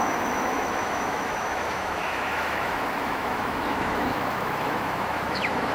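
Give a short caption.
Steady outdoor background hiss.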